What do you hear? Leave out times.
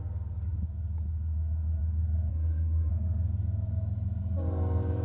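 Union Pacific diesel locomotive's air horn blowing as the auto rack train approaches.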